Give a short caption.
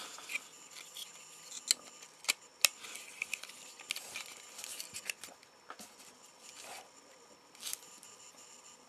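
Irregular small clicks, taps and scrapes of a Nokia 1100 mobile phone's metal frame and plastic housing being handled and pressed together by hand during reassembly.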